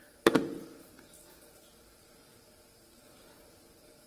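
A single sharp click about half a second in as a small cosmetic jar of face mask is opened and handled, followed by faint room sound.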